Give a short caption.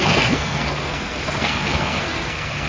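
Sea surf and wind, a steady rushing wash that swells a few times, with a low hum underneath that comes and goes.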